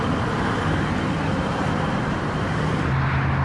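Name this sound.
traffic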